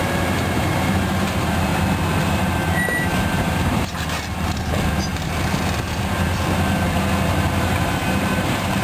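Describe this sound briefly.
Heavy construction machinery running: the diesel engines of a SANY rotary drilling rig and a Komatsu PC200 excavator give a loud, steady low hum.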